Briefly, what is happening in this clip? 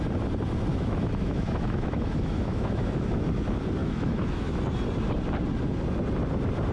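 Loud, steady rush of wind over a bicycle-mounted camera's microphone while the bike rides at about 65 km/h.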